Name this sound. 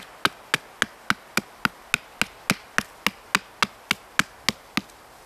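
wood chopping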